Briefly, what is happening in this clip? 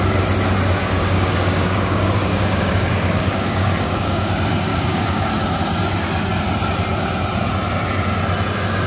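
Bimo tracked rice combine harvester running steadily at close range while working the paddy, its engine and machinery making a constant heavy hum.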